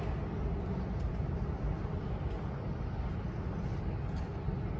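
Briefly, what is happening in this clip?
Steady low rumble of subway station ambience, a dull even roar with no single event standing out.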